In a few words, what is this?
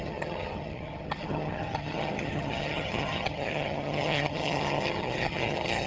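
airplane engine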